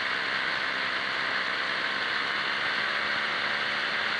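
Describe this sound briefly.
Paramotor trike's engine and propeller running steadily in flight, a constant drone heard from the camera up on the wing, over an even hiss.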